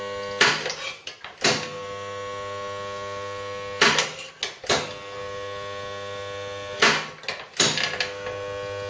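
Resistance spot welder joining two steel wheel-tub repair panels. A steady electrical hum is broken about every three seconds by a pair of sharp clunks about a second apart, as each weld is made.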